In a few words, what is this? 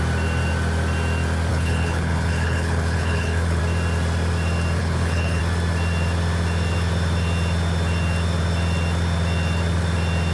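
UTV engine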